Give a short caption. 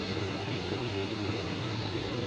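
Diesel locomotive No. 4514 and its express train standing at the platform, engines idling with a steady low hum.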